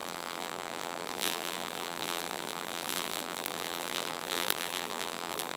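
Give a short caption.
Hammer driving nails into wooden poles and a tree trunk to fasten a plastic tarpaulin: scattered single blows.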